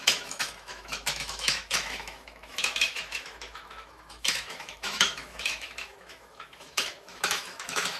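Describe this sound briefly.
Balls rolling and clattering through a plastic block marble-run course: many sharp clicks and knocks as they drop onto and hit the plastic tracks, with rolling in between.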